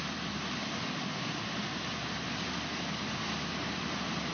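Boat's engine running steadily with a low hum, under a steady rush of wind and water.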